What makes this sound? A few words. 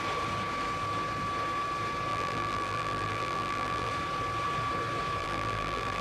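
fire engine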